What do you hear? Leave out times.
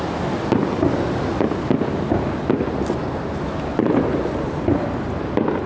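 Aerial firework shells bursting, a rapid series of sharp bangs over a steady background noise.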